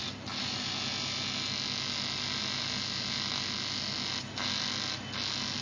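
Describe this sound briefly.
TIG welding arc buzzing steadily as a crack in an alloy car wheel rim is welded, with a couple of short breaks where the hiss drops out.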